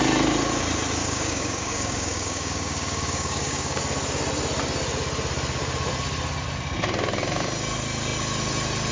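Portable band sawmill cutting through a log: its 13-horsepower Briggs & Stratton petrol engine running steadily under load while the band blade saws, with a steady hiss of cutting over the engine hum.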